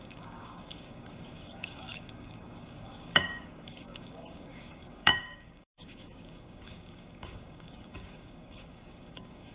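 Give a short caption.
Warm water poured from a glass measuring cup onto dry tapioca pearls in a glass bowl, with two sharp ringing glass clinks.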